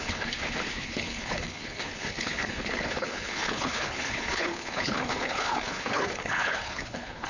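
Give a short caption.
Mountain bike being ridden over a rough trail: tyres rolling on dirt and rock, the bike rattling, and irregular knocks over bumps.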